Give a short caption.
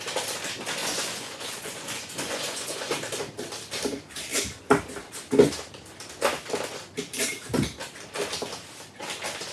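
Rustling and light irregular taps of paper napkins, plates and cups being handled and laid on a table.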